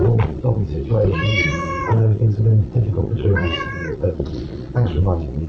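Domestic cat meowing twice: a longer meow about one and a half seconds in and a shorter one about three and a half seconds in.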